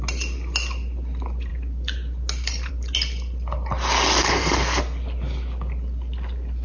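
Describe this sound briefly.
Eating sounds of instant ramyun.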